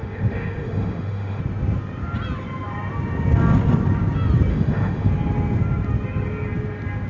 Soyamisaki, Hokkaido, Japan - The very windy north of Japan
At the north end of Hokkaido island, a very windy place and a sounding sculpture.
Hokkaidō, Japan, 7 May 2015